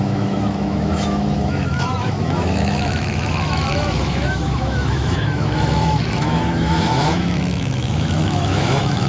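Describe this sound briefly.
Several compact demolition-derby cars' engines running and revving hard, their pitch rising and falling as they accelerate and ram each other.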